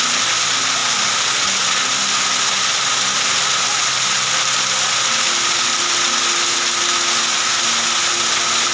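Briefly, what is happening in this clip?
Heavy rain mixed with hailstones pelting the ground: a steady, dense hiss.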